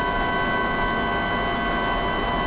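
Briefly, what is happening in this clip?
Hologic DEXA body scanner's motors whining steadily as the table and overhead scanning arm move through a whole-body scan. The pitch changes in steps a few times as the motion changes.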